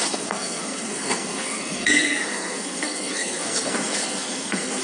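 Laboratory glassware clinking: one sharp glass clink with a short ring about two seconds in, and a few fainter clicks of glass being handled around it, over quiet room tone.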